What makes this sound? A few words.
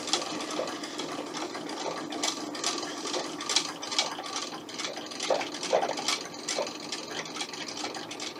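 sewing machine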